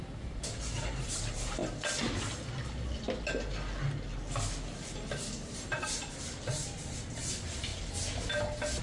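Serving utensils scraping and clinking against a large aluminium cooking pot and clay pots as mutton curry is scooped out and portioned: a string of short irregular clinks and scrapes over a steady low hum.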